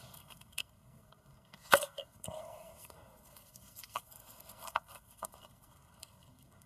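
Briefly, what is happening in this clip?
Ignition coils of a VW 1.8T engine being pulled up out of the spark plug wells by hand.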